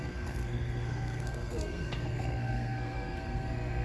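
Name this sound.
electrical hum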